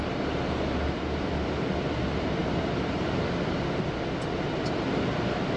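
A Mercedes-Benz Atego truck's diesel engine running, heard from inside the cab while the truck crawls in slow traffic: a steady low drone with road noise.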